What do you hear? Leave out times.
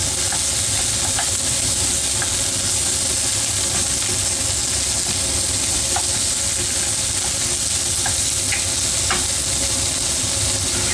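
Sliced onions sizzling as they stir-fry in a nonstick frying pan, with a steady hiss and the wooden spatula scraping and clicking against the pan now and then.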